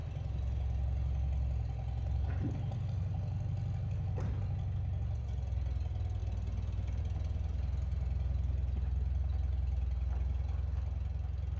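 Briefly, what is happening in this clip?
Farm tractor engine running steadily at low speed while it tows a car out of a barn.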